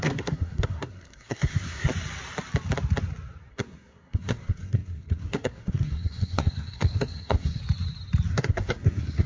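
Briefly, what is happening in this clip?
Aerial fireworks display: a dense run of launch thuds, shell bursts and crackling, overlapping almost without pause.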